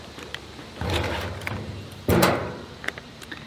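Crinkling and rustling of foil and plastic food pouches as hot cookie packets are pulled out of a self-heating meal bag with tongs. There is a steady crackle of small clicks, and two louder rustles come about one and two seconds in.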